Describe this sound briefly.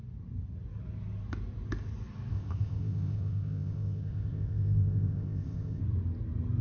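A low, engine-like rumble that grows gradually louder.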